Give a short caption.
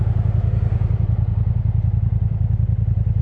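Kymco AK550 maxi-scooter riding with heavy wind rush and engine noise.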